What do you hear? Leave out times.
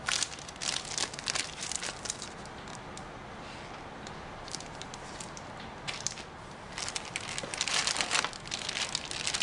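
Clear plastic bags around cables crinkling and rustling as they are handled, in irregular bursts with short quieter pauses between.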